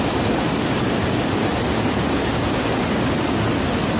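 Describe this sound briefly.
Steady rush of river water pouring over a low, wide waterfall and churning across rocks.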